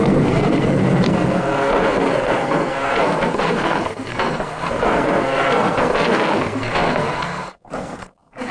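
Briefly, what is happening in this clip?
Small BMC saloon car engines revving hard over rough dirt ground, the engine note climbing and falling as the drivers work through the switchback.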